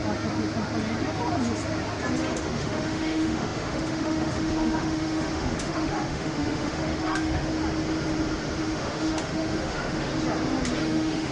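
Indistinct voices of people talking beside a stopped tram, over a steady low hum with a few light clicks.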